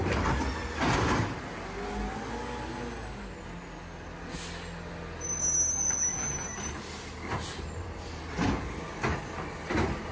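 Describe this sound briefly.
McNeilus ZR automated side-loader garbage truck running on its route, its engine rumbling steadily under repeated sharp hisses and bangs typical of air brakes and the loading arm.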